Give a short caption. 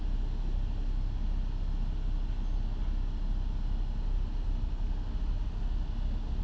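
Steady low rumble of a double-decker bus's diesel engine idling, heard from inside the cabin while the bus stands still in traffic.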